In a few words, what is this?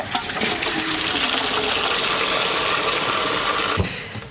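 water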